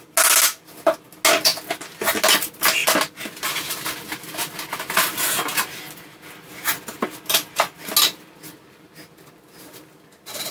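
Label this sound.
hammer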